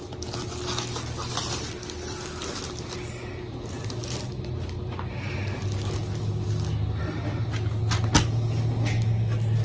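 Rustling and rubbing of a long cloth sleeve and a paper card being handled, with scattered small clicks and one sharp click about eight seconds in, over a steady low hum.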